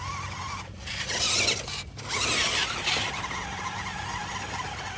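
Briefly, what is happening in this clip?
Electric drive motor and gears of a 1:10 scale Maisto Tech RC Ford Bronco crawler truck whining as it strains up a loose dirt bank, with tyres scrabbling and spraying dirt, in bursts with short pauses.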